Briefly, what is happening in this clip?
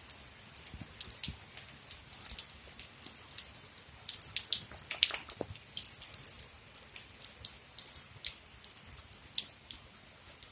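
Rainwater dripping and splashing onto wet ground and puddles.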